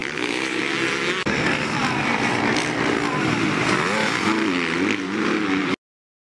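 Several racing motorcycle engines revving, their pitch rising and falling unevenly, until the sound cuts off suddenly about five and a half seconds in.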